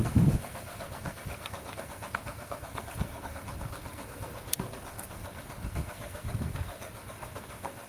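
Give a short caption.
5/8-scale Wood Brothers steam traction engine running steadily as it drives.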